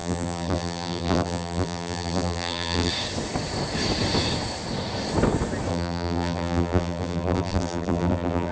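Moving train's wheels running on the rails: a steady loud rumble with clacks over the rail joints about every second. A high wheel squeal sounds for a couple of seconds about two seconds in.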